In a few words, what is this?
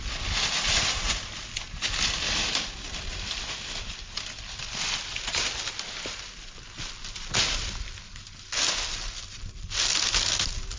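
dry leaves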